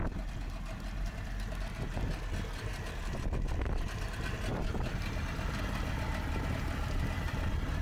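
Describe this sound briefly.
Tohatsu 70 hp outboard motor idling steadily, with its cooling-water tell-tale running.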